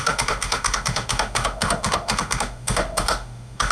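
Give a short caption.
IBM Model M buckling-spring keyboard (part number 1391401, buckling spring over membrane) being typed on: loud, sharp clacks in fast runs broken by short pauses.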